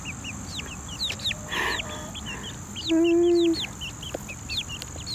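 Young chickens peeping: many short, high-pitched chirps that fall in pitch, scattered throughout. About two and a half seconds in there is one longer, steady, lower-pitched sound, the loudest thing heard.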